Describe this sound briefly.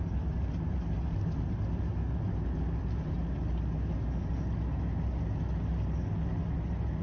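Airbus A350-1000 takeoff heard from inside the cabin: the Rolls-Royce Trent XWB-97 engines at takeoff power, with a loud, steady rumble through the takeoff roll and liftoff.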